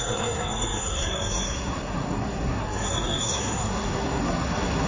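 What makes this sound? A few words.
squeal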